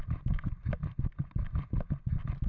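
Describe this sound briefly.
Rapid, continuous footsteps on a path, with the handheld camera knocking and jostling at every stride.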